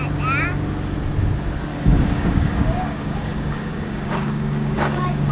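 A steady low machine hum running through, with a dull thud a little under two seconds in.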